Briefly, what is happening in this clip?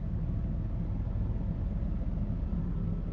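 Helicopter cabin noise in flight: the turbine engine and rotor run steadily, with a fast low beat from the blades under a dense rushing noise.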